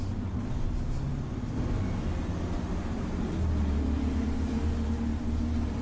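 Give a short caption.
Cabin sound of a 2012 Nova LFS diesel city bus under way on a wet road: the engine and drivetrain run with a steady low drone over a hiss of tyres on wet pavement.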